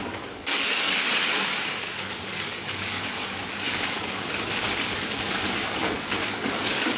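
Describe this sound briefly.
Dry dog kibble pouring from a bag into a Gamma2 Vittles Vault plastic storage container.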